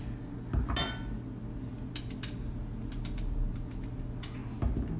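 Knife cutting rounds from a raw peeled sweet potato held in the hand over a saucepan, with slices dropping into the pan: scattered sharp clicks and knocks. A louder knock comes about a second in and another near the end.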